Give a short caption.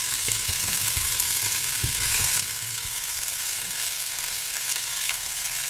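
Cubed beef sizzling steadily as it sears in a very hot stainless steel pan.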